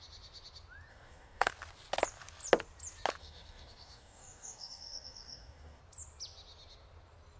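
Small birds singing with high, thin calls, some falling in pitch and one short trill. A quick, uneven series of five sharp knocks comes about one and a half to three seconds in.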